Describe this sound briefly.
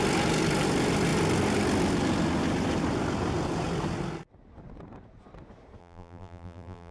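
A diesel locomotive working hard.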